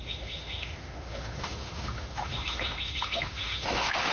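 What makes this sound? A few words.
water splash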